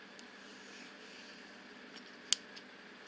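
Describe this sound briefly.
Handling clicks from fingers working the metal focus and aperture rings of a 50 mm aus Jena camera lens: a handful of short, sharp clicks at scattered moments over a faint steady hiss.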